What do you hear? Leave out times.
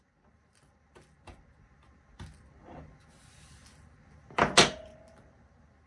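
Small plastic brush swishing loose diamond-painting drills across a wooden tabletop, with light clicks of the drills.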